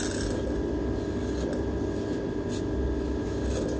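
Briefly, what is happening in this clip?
Coarse ground coffee being added with a scoop to a portable coffee maker's coffee basket, very faint.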